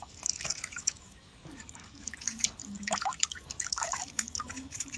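Water dripping and trickling from a mesh keep net lifted out of a river: many small, irregular drips and plinks.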